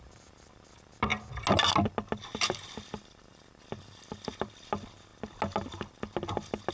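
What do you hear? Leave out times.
A bowfishing-arrowed fish thrashing and splashing at the water's surface.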